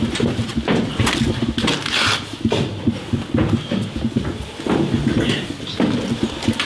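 Irregular knocks and clicks, footsteps and bumps on a handheld camera as it is carried through a dark building, with a short hissing scuff about two seconds in.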